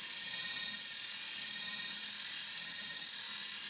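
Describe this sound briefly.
Skew chisel used as a scraper against a spinning wood-and-resin medallion blank on a lathe: a steady, high hiss of cutting, with a faint low hum from the lathe underneath.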